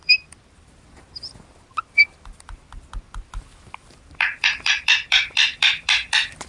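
Indian ringneck parakeets: a few faint chirps and clicks, then a quick run of about a dozen sharp clicking notes, some six a second, lasting about two seconds.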